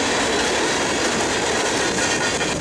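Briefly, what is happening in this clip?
Freight train passing close by: a steady rumble of covered hopper and tank cars rolling on the rails, with wheels clicking over rail joints.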